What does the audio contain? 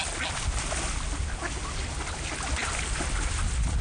Several types of ducks swimming in a lake at the park of Athalassa in Nicosia, Cyprus.
The recording took place on November of 2018.